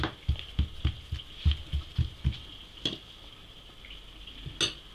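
Hands patting and pressing a ball of meloui dough flat on a floured wooden board: soft dull thuds, about three or four a second for the first two and a half seconds, one more a little later, then a single sharper knock near the end.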